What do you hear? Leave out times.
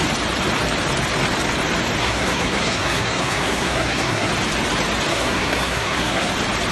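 Hailstorm: hail and rain pelting the street and parked cars in a dense, steady hiss.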